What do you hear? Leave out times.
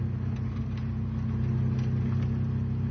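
Owner-type jeep's engine running under way on a road test, heard from the driver's seat.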